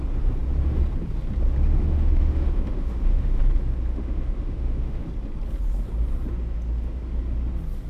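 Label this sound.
vehicle engine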